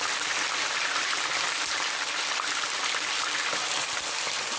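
Raw chicken pieces frying in hot oil in a nonstick pan: a steady sizzling hiss with fine crackles.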